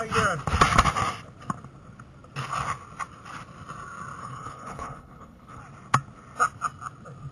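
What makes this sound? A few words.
gravity racer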